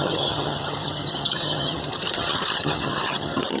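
Large zucchini leaves rustling and scraping as they are pushed aside by hand, close to the microphone, with scattered crackles that bunch up just before the end.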